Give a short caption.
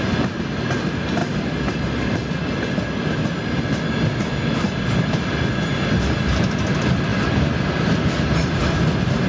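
Long freight train of tank wagons rolling past close by: a steady rumble of wheels on rail, with repeated clicks over the rail joints and a faint steady high-pitched wheel ring.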